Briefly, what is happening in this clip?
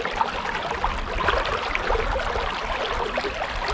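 Water of the Dunajec river rushing steadily.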